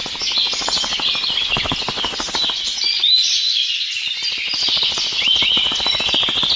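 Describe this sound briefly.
A large flock of small birds chattering in a marsh, many chirps and calls overlapping into one continuous twittering.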